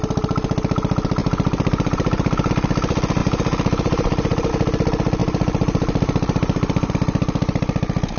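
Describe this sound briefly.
Small single-cylinder diesel engine of a shallow tube-well irrigation pump running in a fast, even rhythm of firing beats.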